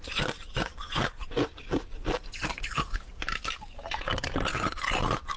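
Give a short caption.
A person biting and chewing hard ice.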